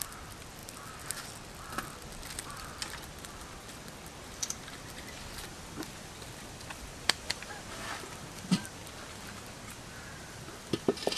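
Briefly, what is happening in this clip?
Wood fire crackling in a clay stove, with scattered sharp snaps and knocks from sticks being handled and pushed into the flames.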